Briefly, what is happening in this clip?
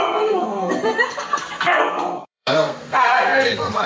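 Husky vocalizing in a run of yowls, yips and short howl-like calls that rise and fall in pitch.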